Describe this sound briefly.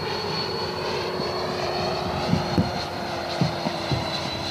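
Radio-controlled scale model SAAB J32 Lansen flying overhead, its motor a faint steady whine that slowly drops in pitch.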